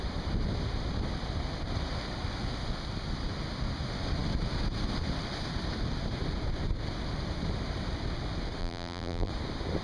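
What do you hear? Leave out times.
Steady wind noise on the microphone over the rush of breaking surf.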